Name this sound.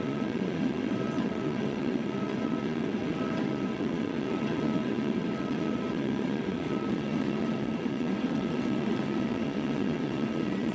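hammer on anvil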